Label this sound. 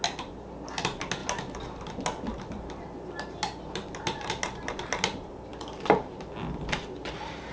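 spoon stirring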